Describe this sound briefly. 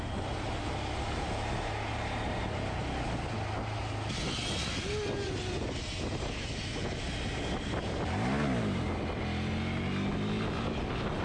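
Small motorcycle engine running while riding, its note steady, with wind on the microphone.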